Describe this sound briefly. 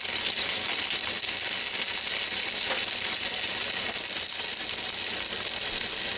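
Breaded chicken thighs sizzling in the hot air-fryer basket of a Ninja Foodi with the lid open, a steady fine crackle.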